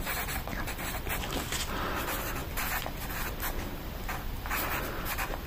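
Red pencil scratching on lined notebook paper as numbers are written down, a quick run of short, faint strokes.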